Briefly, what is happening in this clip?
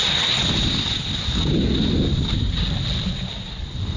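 Wind rushing over the action camera's microphone as a snowboard slides over the snow.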